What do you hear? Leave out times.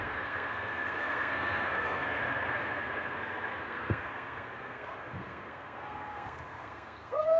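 Boeing 747 jet engines running with a steady high whine during its landing rollout, the noise slowly fading.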